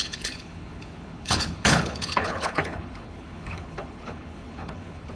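A metal clamp being handled and set onto a wooden panel: a few light clicks, then a cluster of metallic clanks and knocks about one and a half seconds in, and a few softer clicks after.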